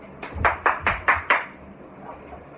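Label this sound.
knock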